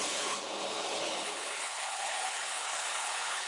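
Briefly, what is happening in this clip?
Table saw cutting wood.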